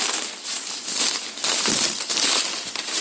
Walking through dry bushes